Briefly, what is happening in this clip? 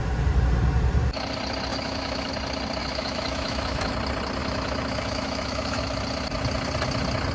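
BharatBenz truck's diesel engine running while driving, heard from inside the cab as a loud, low drone.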